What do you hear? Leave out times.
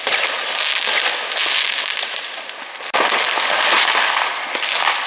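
Fireworks and firecrackers going off all around: a constant run of sharp bangs, some loud and close and others faint and distant.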